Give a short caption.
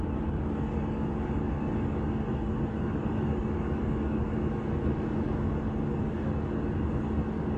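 Steady cabin noise of an Airbus A319-100 in its climb, heard from a seat over the wing. The jet engines and the rushing air make an even roar, with a steady low hum and a faint higher whine on top.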